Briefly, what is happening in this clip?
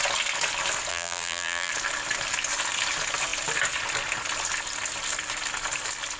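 Whole red chilies, tomatoes, shallots and garlic sizzling and crackling in hot oil in a frying pan as they are stirred with a wooden spatula.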